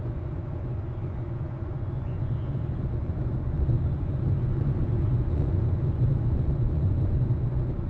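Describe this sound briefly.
Wind rumbling on the outdoor microphone of a treetop nest camera, a steady low rumble that slowly swells and eases, with a few faint high chirps now and then.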